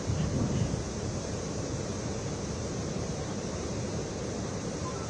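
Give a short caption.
Waterfall on the flooded Ghataprabha River: a steady rush of falling water, with the river running above its danger level.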